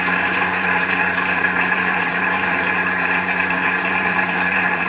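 Studio audience applauding steadily, heard through a television's speaker, with a low steady hum underneath.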